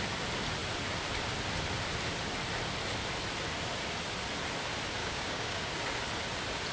Leavenworth St, Manhattan, KS, USA - binaural front porch thunderstorm
Midnight thunderstorm in Manhattan, KS. Recording starts a little before the front hits with some rolling thunder in the distance and light rain, then louder thunder as the front hits. Thunder peaks just after the 40 minute mark and is followed by heavier rain that slowly fades out as the storm passes. Recorded in spatial audio with a Zoom H2n, edited and mixed to binaural in Reaper using Rode Soundfield.
Riley County, Kansas, United States, 24 June 2022